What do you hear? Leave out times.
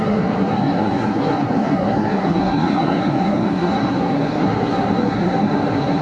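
Steady jet airliner cabin noise heard from inside the cabin in flight: engine and airflow roar with a constant hum and a faint high whine above it.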